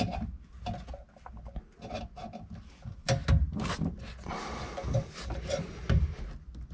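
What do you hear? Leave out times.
Hands working a car's factory stereo amplifier loose and unclipping its wiring harness connector with pliers. Scattered clicks, knocks and rubbing of metal and plastic parts are heard, with a few sharper knocks.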